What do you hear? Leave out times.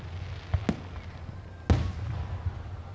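Aerial fireworks shells bursting overhead: about six sharp bangs spread unevenly.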